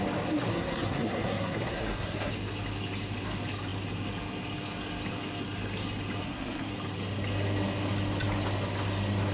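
Arçelik 7103 front-loading washing machine tumbling wet laundry in water: motor hum with sloshing. It eases off in the middle as the drum pauses, then picks up again near the end.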